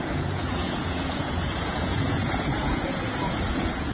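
Steady seaside ambience of small waves lapping on a sandy shore, with wind noise on the phone's microphone.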